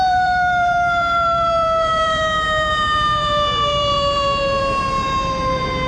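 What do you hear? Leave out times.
Fire truck siren wailing as the truck passes.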